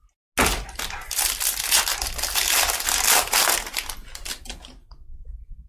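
Trading card pack wrapper being torn open and crinkled: a sudden burst of crackling starts about half a second in, runs for about four seconds, then thins out into a few small crinkles.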